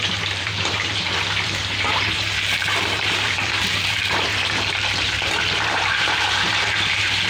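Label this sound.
frying fish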